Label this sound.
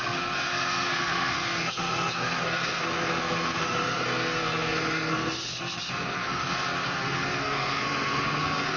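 snowmobile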